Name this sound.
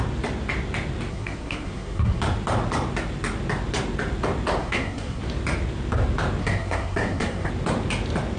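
hand patting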